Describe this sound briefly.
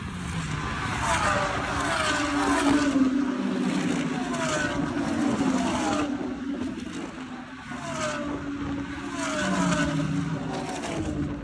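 GT3 race cars passing one after another at speed on the straight. Their engines are at high revs, each note falling in pitch as the car goes by, with quick breaks at the gear changes.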